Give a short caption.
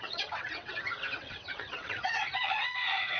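Gamefowl chickens: many chicks peeping continuously while hens cluck.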